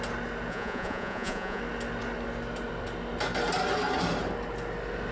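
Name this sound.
pot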